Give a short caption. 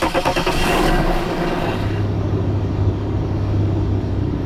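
Boat engine started with the ignition key.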